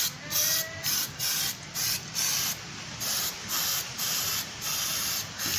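Aerosol spray paint can hissing in short, repeated bursts, about two a second, as a coat of paint is sprayed on.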